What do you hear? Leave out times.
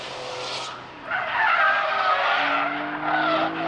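Race car engines revving up and down through the gears.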